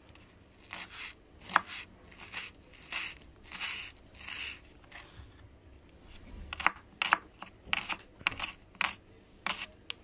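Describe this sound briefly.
Kitchen knife finely chopping spring onion whites on a wooden cutting board: sharp, irregular taps of the blade against the board.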